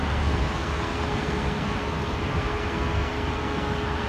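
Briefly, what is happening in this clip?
Steady background rumble of road traffic, with a faint steady hum over it.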